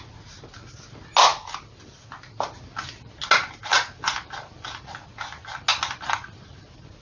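Irregular sharp plastic clicks and knocks from a hot glue gun's plastic housing and trigger being handled and pressed together, the loudest about one and a half seconds in.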